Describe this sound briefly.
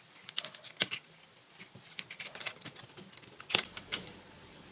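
Wooden popsicle-stick parts clicking and tapping together as they are handled, slid and fitted by hand on a cutting mat. The clicks are sharp and irregular and come in several quick clusters.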